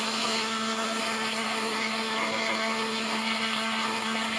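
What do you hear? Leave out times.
Kohler V-twin engine of a Blue Baron Compact 45 truck-mount carpet extractor, running steadily at working speed with its blower and high-pressure pump.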